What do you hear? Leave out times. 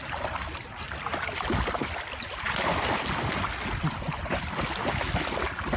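Dogs splashing as they wade and swim through shallow lake water, with irregular sloshes and light lapping of the water.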